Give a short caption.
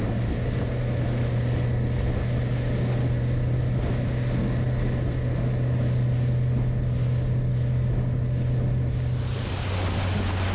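Small boat's outboard motor running under way.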